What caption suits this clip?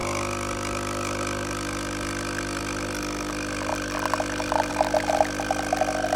Sound effects > Objects / House appliances
Nespresso Machine Making Coffee and Coffee Drops
The sound of an espresso coffee machine making coffee in the morning. At the end, there is also the sound of the coffee drops into the cup. Recorded with a zoom h1 essential.
bar, coffee, drops, espresso, italian, italy, machine, nespresso